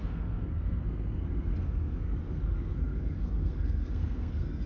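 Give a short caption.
Steady low road and engine rumble heard inside a moving car's cabin, with a faint steady high whine.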